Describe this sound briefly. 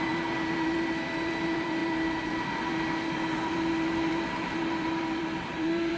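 Small wet/dry shop vacuum running steadily with a high motor whine and suction hiss.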